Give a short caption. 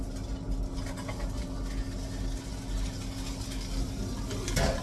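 Cookware being handled on an electric stove while broccoli is tipped into a frying pan, under a steady low hum.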